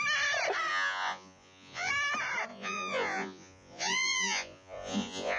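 Alexandrine parakeets calling while the chicks are fed in the nest: four short squawks, each rising then falling in pitch, with raspy noise between them.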